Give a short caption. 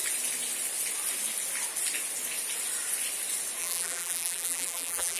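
Light rain pattering steadily, with scattered small drips over a constant high hiss.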